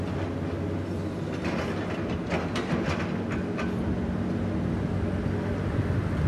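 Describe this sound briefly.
Diesel engines of a compact track loader and a tracked excavator running, with the tracks clattering and metal clanking now and then.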